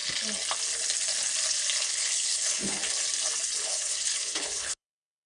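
Onion and capsicum pieces sizzling steadily in hot oil in a nonstick kadai, stirred with a wooden spatula with faint scrapes. The sound cuts off suddenly about four and a half seconds in.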